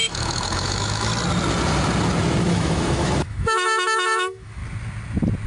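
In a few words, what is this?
horn, combine harvester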